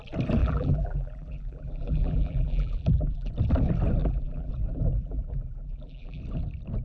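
Ducks paddling and splashing in a kiddie pool, picked up by a GoPro in its waterproof housing at the waterline: muffled, irregular sloshing and splashes with louder surges about half a second in and around the middle, fading out at the end.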